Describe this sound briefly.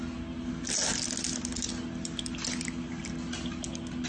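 Snail shells clicking and clattering against each other and a stainless steel bowl as they are handled.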